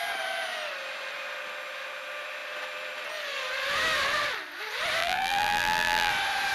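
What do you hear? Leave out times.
Four Sunnysky X2204S brushless motors spinning HQ 5x4x3 props on a 5-inch FPV quadcopter, whining as heard from its onboard camera.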